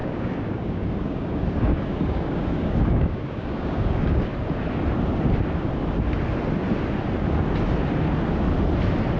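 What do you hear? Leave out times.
Whitewater rapid rushing loudly around an open canoe, with waves breaking and splashing over the bow.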